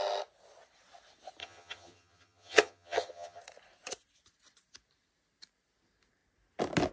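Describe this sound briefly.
DYMO handheld label maker printing a label.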